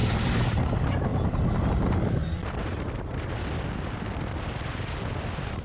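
Wind buffeting a microphone held out the window of a pickup truck driving on a dirt road, over the rumble of the engine and tyres. The rumble drops a little about two seconds in.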